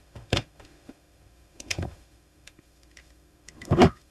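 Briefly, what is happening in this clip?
A few short, separate rustles and scrapes, about five in all.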